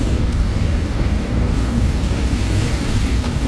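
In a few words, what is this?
vehicle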